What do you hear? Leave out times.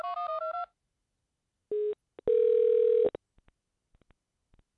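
Touch-tone telephone dialing: a quick run of about ten dual-tone keypad beeps as a number is dialed to place a call.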